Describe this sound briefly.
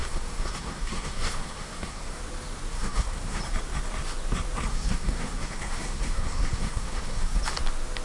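TWSBI 580 Iris fountain pen with a medium nib writing by hand on paper: faint, irregular scratching strokes and small ticks as the letters are formed.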